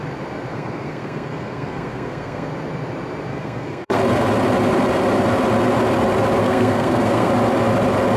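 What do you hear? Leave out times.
Steady jet engine and rushing-air noise of aircraft in flight, in spliced sections that jump abruptly in loudness.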